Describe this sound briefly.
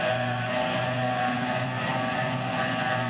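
John Deere 6850 self-propelled forage harvester running steadily under load, its engine and chopping gear giving a loud, even hum of several steady tones while it chops wilted grass, with the tractor hauling the trailer alongside.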